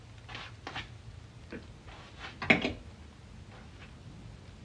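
Soft, scattered noises from a dumbbell workout: about five short puffs and knocks, the loudest a little under three seconds in.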